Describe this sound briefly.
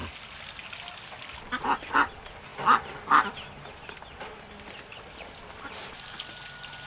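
Ducks quacking in short, repeated runs of calls.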